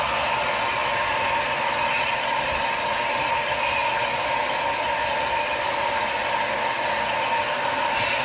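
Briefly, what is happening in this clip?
Model train running on a layout.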